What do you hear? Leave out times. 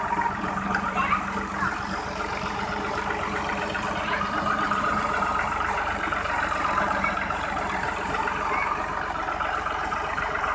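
Ghazi 65 hp tractor's diesel engine running steadily, driving a sugarcane crusher through its PTO shaft.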